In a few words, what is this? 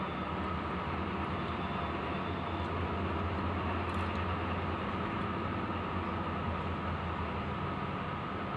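machine hum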